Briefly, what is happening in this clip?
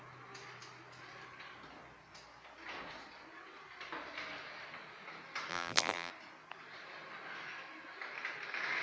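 Caterwil GTS3 tracked stair-climbing wheelchair going down a flight of stairs, with irregular clunks and knocks as it comes down.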